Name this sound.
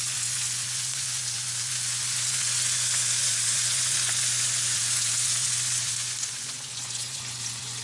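frying food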